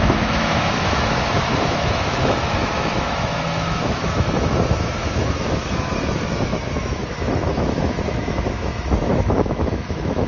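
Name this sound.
tractor engine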